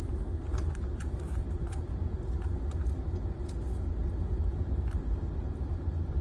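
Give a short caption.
Car driving along a concrete road, heard from inside the cabin: a steady low rumble of engine and tyres.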